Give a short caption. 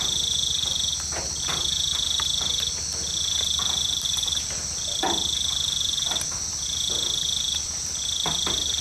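Amazon rainforest insect chorus.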